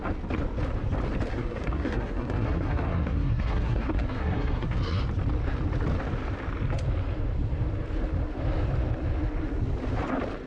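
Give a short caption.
Mountain bike riding fast down a dusty, stony dirt trail: a steady low rumble of wind buffeting the microphone and tyres rolling over dirt and gravel, with the bike rattling over bumps and a few sharper knocks.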